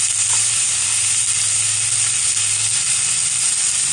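Slices of raw pork belly sizzling steadily on the hot domed grill of a sindat grill-and-soup pot.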